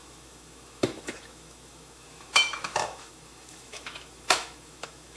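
About five short knocks and clinks of kitchen items being handled on a counter beside a cutting board. The one about two and a half seconds in is the loudest and rings briefly.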